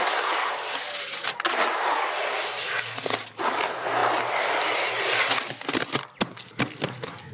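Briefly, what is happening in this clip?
Hands squeezing and kneading wet cement-sand paste in a plastic tub: a loud, gritty squelching and crunching in long strokes with brief pauses.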